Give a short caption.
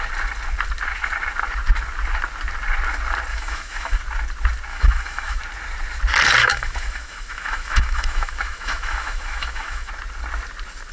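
A mountain bike riding down a rough dirt forest trail: a steady rumble and rattle from the tyres and bike over the ground, with wind on the microphone.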